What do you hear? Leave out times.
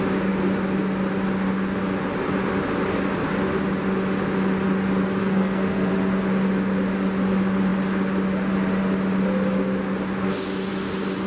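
New York City Subway R62A train standing at the platform, its on-board air conditioning and auxiliary equipment running with a steady low hum.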